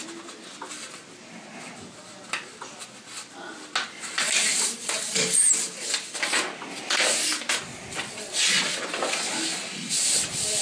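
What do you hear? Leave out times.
A sheet of paper being folded by hand on a tabletop.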